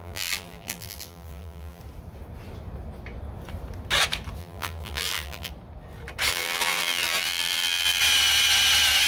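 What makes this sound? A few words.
drill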